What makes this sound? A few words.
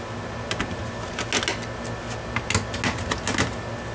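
laptop disassembly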